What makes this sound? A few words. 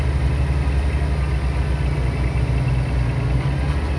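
diesel engine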